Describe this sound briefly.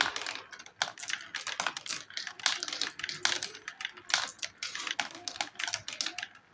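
Marbles rolling and clattering down a plastic building-block marble run, a dense run of rapid clicks.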